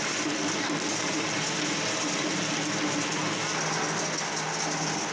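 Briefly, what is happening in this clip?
Single-shaft shredder running while it chops copper cable, a steady motor hum under a dense clatter of metal fragments knocking around the cutting chamber.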